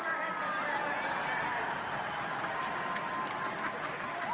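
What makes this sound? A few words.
audience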